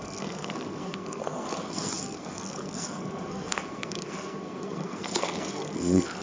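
Water splashing, with a couple of louder splashes, as a large hooked trout is drawn to the landing net at the surface.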